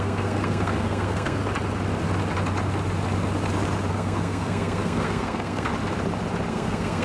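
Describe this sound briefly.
Railway snowplow on a locomotive ploughing through deep snow: a steady low engine drone under a constant rushing hiss of snow being thrown aside, with snow spray blowing past close by.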